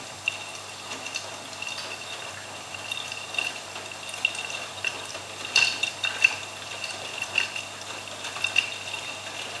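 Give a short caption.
AEG Lavamat 86760 front-loading washing machine tumbling wet laundry in its drum during the wash, with water sloshing and splashing and irregular small clicks and clinks over a steady low hum.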